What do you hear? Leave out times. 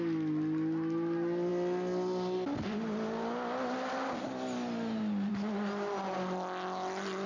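Race-car engines at high revs, one car after another with abrupt cuts.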